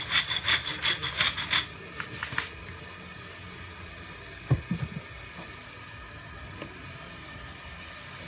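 Hand salt grinder twisted over a pot, a quick rattling grind of many short strokes for about two seconds and a brief burst again around two and a half seconds in. After that only a faint steady hiss, with a single knock about four and a half seconds in.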